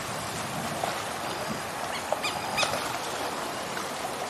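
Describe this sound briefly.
Shallow high-tide water washing and lapping over flat sand in a steady wash.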